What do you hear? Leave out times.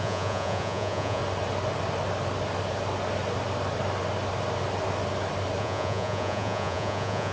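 A steady machine hum, low with a higher drone above it.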